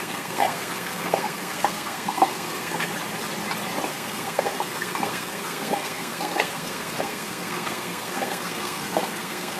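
Aquarium water bubbling and dripping: a steady hiss with irregular small plops, one or two a second.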